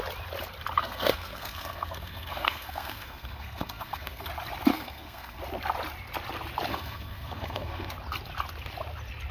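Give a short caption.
Shallow pond water splashing and dripping in many small, irregular splashes.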